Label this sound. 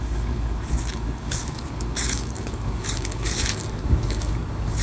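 footsteps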